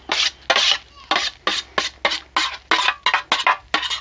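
A spoon scraping thick potato-salad dressing out of a metal container, in a rapid series of short strokes that come quicker toward the end.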